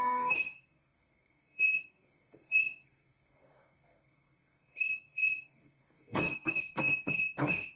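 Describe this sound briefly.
E900 embroidery machine on a test run after its rotary hook was replaced. It runs briefly and stops.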